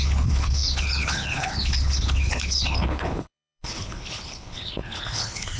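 Birds chirping and calling in quick, high, gliding notes over a low steady rumble. The sound cuts out for a moment just past halfway, and the calls then go on more faintly.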